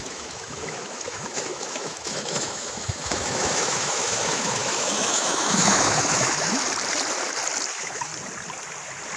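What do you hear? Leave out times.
Small sea waves washing up on a sand and pebble beach, a steady hiss that swells louder several times as the waves come in.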